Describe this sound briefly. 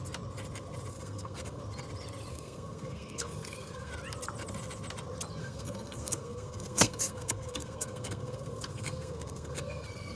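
Hand chisel paring a curved cut in hardwood: wood fibres crackle and snap in small, irregular ticks as the blade shaves off thin curls.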